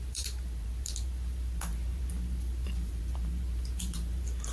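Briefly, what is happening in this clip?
A few faint, scattered clicks of steel tweezers against small brass lock pins and the Mul-T-Lock cylinder housing as driver pins are drawn out, with near silence between them.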